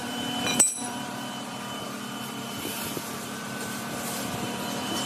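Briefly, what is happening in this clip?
Steady hum of workshop machinery with scattered metallic clinks and knocks, some ringing briefly.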